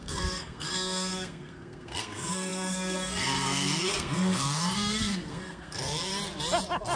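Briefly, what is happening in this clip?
Small two-stroke petrol engines of 1/5-scale RC cars, revving up and down as the throttle is worked on and off.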